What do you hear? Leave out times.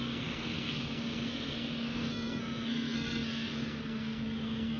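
A Claas Jaguar 950 forage harvester and a Fendt tractor pulling a forage wagon, their engines running steadily under load while harvesting maize.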